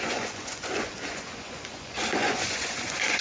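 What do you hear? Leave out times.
Handling noise from a potted hoya being lifted and turned.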